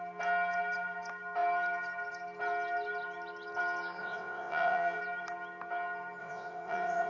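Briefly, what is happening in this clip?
Church bells of the Benediktbeuern abbey church ringing.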